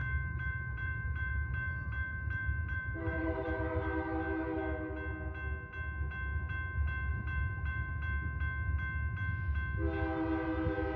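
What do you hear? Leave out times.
BNSF diesel locomotive's air horn blowing the grade-crossing signal: two long blasts, a short one.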